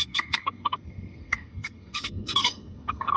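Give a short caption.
Watercock calls.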